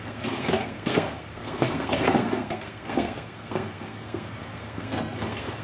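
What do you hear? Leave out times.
Metal tools clinking and knocking against each other as someone rummages through a container of tools, in irregular sharp clatters.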